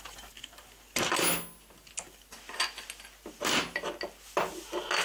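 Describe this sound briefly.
Hammer tapping a pin punch, metal on metal, to drive the pin out of the sprocket on a jointer/planer's infeed roller shaft: a few single blows.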